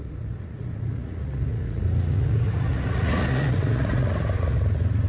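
A motor vehicle's engine rumble that grows louder about one and a half seconds in and stays loud, loudest near the middle as it passes close by.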